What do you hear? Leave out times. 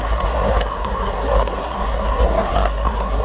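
Steady wind and road noise on the microphone of a camera riding with a pack of road bicycles, heaviest in the low end.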